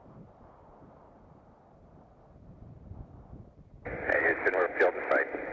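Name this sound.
radio voice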